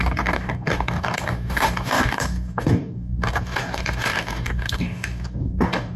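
A Hot Wheels blister pack being opened by hand: the plastic bubble and card crackle and crinkle in short, irregular bursts of clicks.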